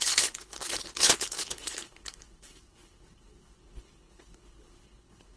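Foil trading-card pack wrapper crinkling and tearing as it is ripped open by hand, in loud bursts over about the first two seconds.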